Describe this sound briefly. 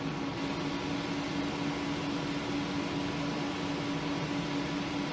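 Desktop PC fans running flat out: the Corsair H100i's two 120 mm radiator fans and the Nvidia RTX 2060 Super Founders Edition's two fans. It is a steady rush of air with a constant low hum underneath.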